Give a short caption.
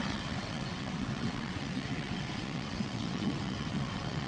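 LYD, a replica narrow-gauge Lynton & Barnstaple steam tank engine, working a train away into the distance.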